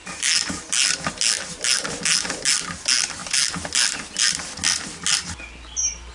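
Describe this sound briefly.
Ratchet torque wrench clicking as it tightens the bolts on an engine's crankcase cover. The clicks come in bursts.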